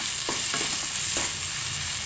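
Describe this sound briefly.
Wooden spatula stirring and scraping a spiced chicken and onion filling in a nonstick pan, with irregular strokes over a steady frying sizzle.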